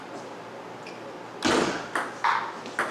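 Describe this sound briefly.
Table tennis ball clicking off paddles and the table in short rallies, with irregular sharp ticks and pauses between points.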